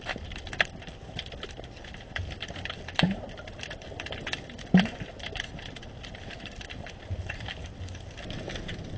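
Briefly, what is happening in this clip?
Underwater ambient sound: a steady hiss scattered with irregular sharp clicks and crackles.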